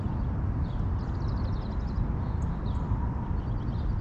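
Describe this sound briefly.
Small songbirds chirping and giving short high trills again and again, over a steady low rumble of wind on the microphone.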